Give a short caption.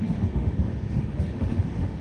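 Indian Railways express train coaches rolling past a platform as the train departs: steady wheel-on-rail noise with a deep rumble.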